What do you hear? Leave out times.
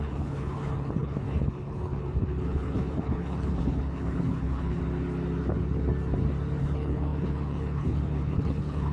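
Engine and road noise heard from inside a moving vehicle: a steady engine hum that shifts in pitch as the speed changes, with frequent knocks and rattles.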